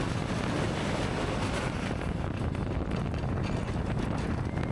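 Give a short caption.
Roller coaster train running fast along its track, a loud steady rumble mixed with wind rushing over the microphone of a front-row rider.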